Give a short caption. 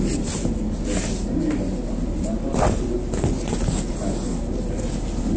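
Scattered light taps and rustles of a cord-and-wand cat toy being played with on a leather sofa.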